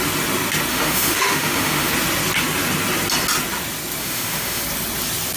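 Metal ladle clinking against a thin yellow aluminium pot while stirring bubbling stew over gas burners: a handful of sharp clinks in the first three and a half seconds, over a steady hiss that drops a little after about four seconds.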